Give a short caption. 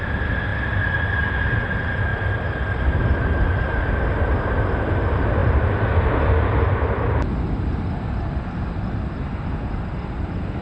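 Jet airliner engines.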